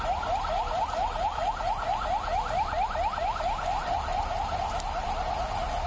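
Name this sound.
police siren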